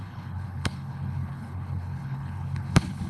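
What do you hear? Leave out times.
Basketball bouncing on an outdoor hard court.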